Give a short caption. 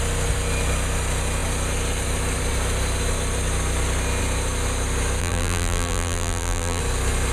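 EZ Boardwalk Jr portable band sawmill cutting through a log: its small gasoline engine runs steadily under load while the band blade saws the wood.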